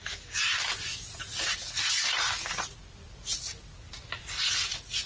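Paper pages of a notebook being turned and handled: a series of dry rustles, the loudest about two seconds in, then several softer ones.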